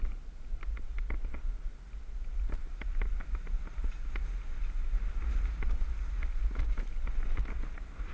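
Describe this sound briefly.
Wind buffeting a helmet-mounted action-camera microphone while cycling, a steady rushing rumble that rises and falls with the ride.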